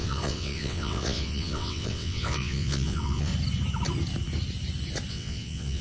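Irregular dull knocks of a small hand hoe chopping into dry garden soil, roughly one a second, the sharpest about one and a half seconds in, over a low steady rumble.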